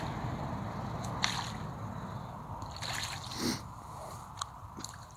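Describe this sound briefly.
Hooked pike splashing at the water's surface as it is reeled in to the bank: a few short, faint splashes and sloshes.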